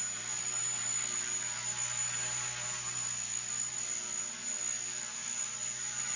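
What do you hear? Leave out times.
Small radio-controlled model helicopter hovering, its rotor giving a steady low hum with a high-pitched whine held over it.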